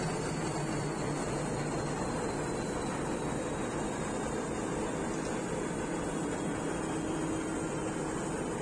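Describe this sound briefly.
YDM4 diesel locomotive engine running steadily.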